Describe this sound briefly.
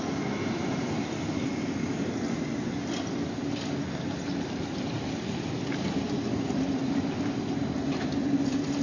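Traffic on a city street.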